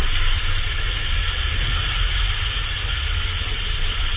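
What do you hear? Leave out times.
Wind buffeting the microphone on a moving chairlift: a steady, uneven low rumble with a hiss above it.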